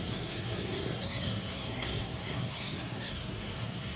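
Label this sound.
bird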